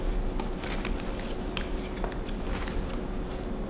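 Faux leather puffer jacket rustling as its hem drawstrings are pulled in, with scattered small clicks from the cord toggles.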